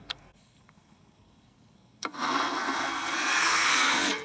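Water being put onto a freshly sawn walnut slab from a container: a sharp click about two seconds in, then a steady rush of water for about two seconds that cuts off just before the end. A couple of light clicks of handling at the start.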